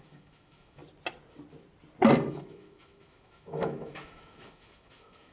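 Workshop handling knocks as the bass neck in its wooden clamping block is moved at the drill press: a sharp click, then a loud knock with a brief ring about two seconds in, and a duller knock about three and a half seconds in.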